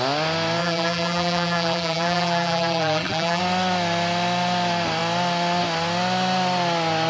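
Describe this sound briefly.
Two-stroke chainsaw running at high revs while ripping a log lengthwise along the grain.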